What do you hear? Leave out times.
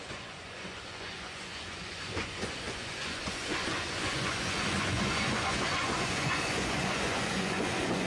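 Passenger train hauled by an SECR P class steam tank engine running past close by, its coaches' wheels rolling over the rails.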